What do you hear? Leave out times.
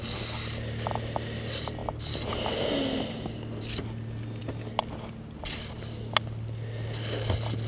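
Handling noise from a body-worn camera as its wearer moves through dry brush: scuffing footsteps, twigs scraping and scattered knocks over a steady low hum.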